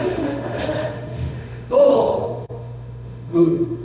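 Voices speaking over a steady low hum, with a short loud vocal burst, the loudest moment, about two seconds in.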